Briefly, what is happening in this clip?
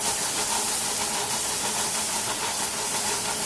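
Two-foot-gauge Crown steam locomotive running, heard from the cab as a steady, loud hiss of steam.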